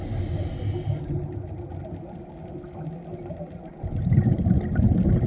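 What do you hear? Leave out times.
Scuba regulator breathing heard underwater.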